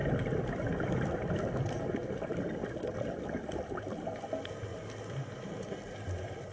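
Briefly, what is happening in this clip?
Underwater sound of the sea.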